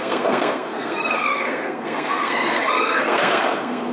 Suffex Green Ln NW, Atlanta, GA, USA - Entrance Hall Ambience
A recording made under a set of stairs in the entrance hall of an apartment complex. You can hear people walking past the recorder, the slamming of doors, keys jingling, etc. The recording was made with the onboard stereo mics of a Tascam Dr-22WL, a mini tripod and a "dead cat" windscreen. A low cut was applied to cut out the rumble of footsteps and nearby traffic.
5 February 2019, ~17:00